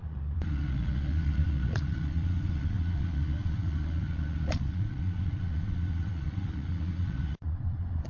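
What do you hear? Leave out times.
Golf club striking the ball off a grass tee.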